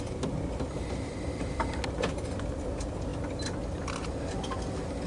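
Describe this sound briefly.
Steady low rumble of a slowly moving passenger train, heard from inside the carriage, with scattered small clicks and rattles.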